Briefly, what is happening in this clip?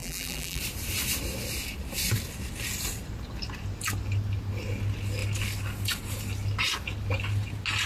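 A person chewing a mouthful of shrimp lo mein and fried rice close to the microphone: soft wet chewing with irregular small mouth clicks and smacks, now and then a sharper click.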